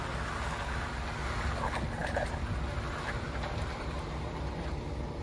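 Steady low drone of a concrete mixer truck's engine running, with the soft scraping swish of a ribbed bull float pushed and drawn over freshly poured wet concrete.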